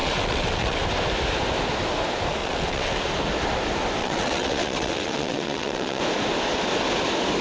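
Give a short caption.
Surf washing in over a sandy beach, a steady rush that swells and eases as each wave comes in, with wind rumbling on the microphone.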